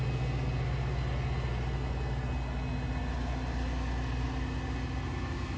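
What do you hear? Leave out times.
Metra F40PH-2 diesel locomotive and its bilevel passenger coaches passing close by: a steady heavy rumble of the diesel engine and wheels on the rails, easing slowly as the train goes by.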